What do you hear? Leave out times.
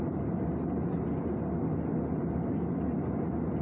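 Steady cabin drone of an Airbus A320-family jet airliner in cruise: the rush of engines and airflow heard through the fuselage.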